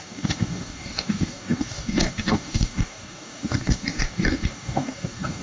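Razor blade cutting a small slit in a leather seat cover, heard as a faint run of irregular ticks and crackles as the blade slices through.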